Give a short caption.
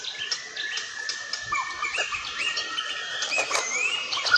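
Birds chirping in the surrounding scrub: many short, quick notes that rise and fall, several overlapping, with close crackling and snapping of leaves and twigs being handled.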